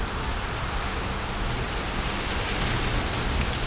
tree with dry leaves, Daisen-in garden, Kyoto - november winds, tree